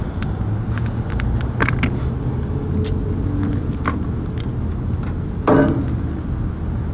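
Hand work on an air-conditioner condenser's sheet-metal cabinet: several sharp knocks and clicks, the loudest about five and a half seconds in, over a steady low hum.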